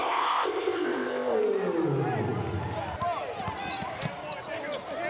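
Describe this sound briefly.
Basketball game court sound: a ball bouncing on a hardwood floor, sneakers squeaking and a crowd chattering in a gym.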